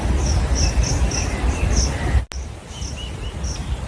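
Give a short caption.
Crickets chirping.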